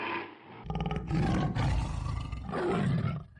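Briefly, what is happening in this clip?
Tiger roaring and growling in a series of loud, rough calls.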